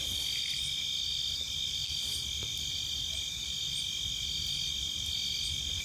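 Crickets chirping faintly in a steady high trill, with a higher chirp pulsing on and off above it.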